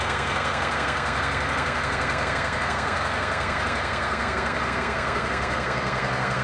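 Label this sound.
motorcycle engine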